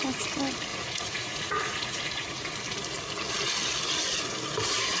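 Vegetables and tomato sauce sizzling in a stainless steel pot as they are stirred with a spatula, with two sharp knocks about three seconds apart. The sizzle grows louder near the end. The sizzling is the sign that little water is left in the pot.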